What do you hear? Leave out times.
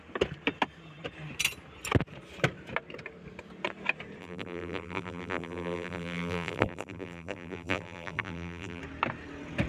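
Irregular sharp clicks and knocks of hand tools against plastic car interior trim as a centre console is worked loose and refitted.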